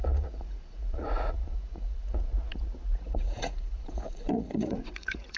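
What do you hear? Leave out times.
Muffled thumps, rumbling and water rushing heard through a GoPro's waterproof housing held under water.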